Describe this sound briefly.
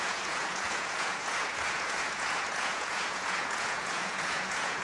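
Audience applauding, starting suddenly out of silence as a piece ends.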